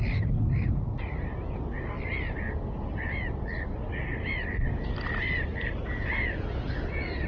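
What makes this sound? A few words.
bird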